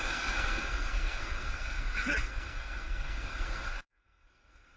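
Rushing whitewater of a flooded river splashing around a kayak's bow, heard through the action camera's housing with a low rumble, and a brief shout about two seconds in. The sound cuts off suddenly about four seconds in, leaving near silence.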